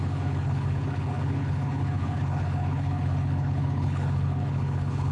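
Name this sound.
locomotive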